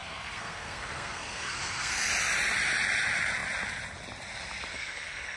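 A vehicle passing on a snow-wet road: a rushing tyre hiss that swells to a peak about two and a half seconds in and fades away again over the next second and a half.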